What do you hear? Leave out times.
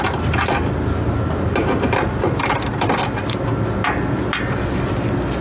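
Socket ratchet clicking in quick runs as it loosens the bolts holding the hood latch, with scattered single clicks in between.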